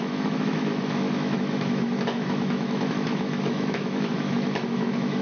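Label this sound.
dirt bike engine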